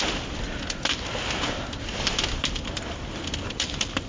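Wood campfire crackling, with sparse irregular sharp pops, the loudest about a second in and near four seconds in.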